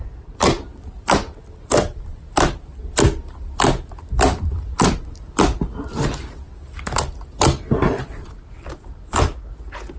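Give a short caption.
Clay slime made from play dough (butter slime) being kneaded and poked by hand, giving a crisp crackling.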